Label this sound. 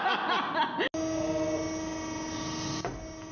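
crimping machine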